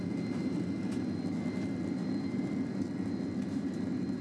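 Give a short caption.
Boeing 767-400's twin jet engines at takeoff power, heard inside the passenger cabin during the takeoff roll: a steady, loud, deep rumble with a faint high whine above it.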